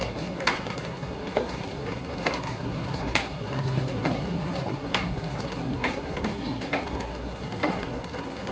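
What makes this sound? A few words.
bicycle pump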